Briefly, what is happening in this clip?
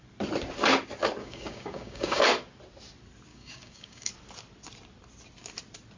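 Baseball trading cards being handled: a stack thumbed through and cards slid off it.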